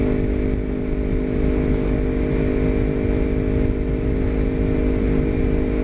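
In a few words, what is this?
motorcycle engine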